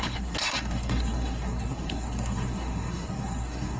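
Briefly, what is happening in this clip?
Metal bucket set down on a tiled step.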